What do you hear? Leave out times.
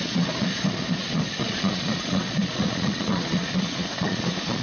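Steam tank locomotive hauling a goods train past.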